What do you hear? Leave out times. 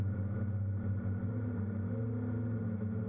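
DJI F330 Flame Wheel quadcopter's brushless motors and propellers humming steadily in flight, heard from a camera mounted on the frame.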